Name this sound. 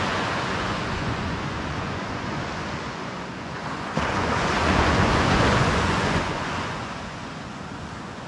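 surf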